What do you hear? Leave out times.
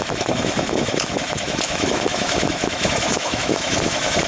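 Fishing reel being wound in on a bent rod: a steady mechanical whirr with many small, irregular clicks.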